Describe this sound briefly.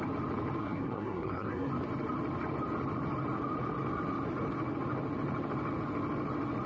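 Motorcycle engine running steadily while the bike is ridden, with road noise.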